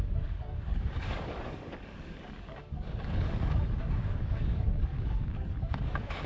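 Wind buffeting the microphone of a body-mounted camera, with the hiss and scrape of skis turning through chopped-up, unpacked snow on a steep run. The hiss swells with each turn, about three times.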